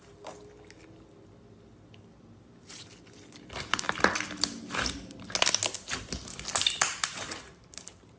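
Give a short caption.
Clear glitter slime being pressed and squeezed by hand, giving short sharp pops and clicks at irregular intervals, with longer runs of crackling squelches.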